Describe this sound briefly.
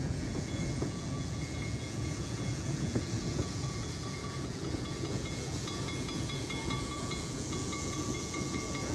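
Narrow-gauge steam train heard from a carriage window as it pulls away and runs.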